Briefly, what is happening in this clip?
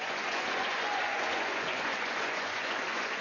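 Audience applauding steadily.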